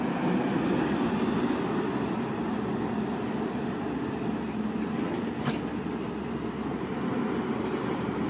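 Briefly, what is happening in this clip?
Caterpillar 320D hydraulic excavator's diesel engine running steadily under load, with its hydraulics working as the boom and bucket dig and lift soil.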